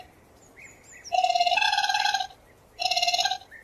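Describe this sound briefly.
Raccoon calls.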